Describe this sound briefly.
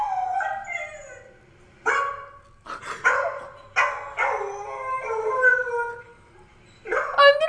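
Dogs howling.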